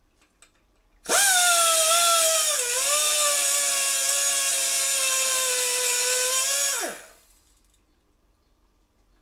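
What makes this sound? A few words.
die grinder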